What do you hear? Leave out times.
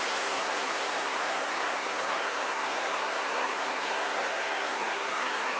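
Shallow river running over rocks: a steady rush of water.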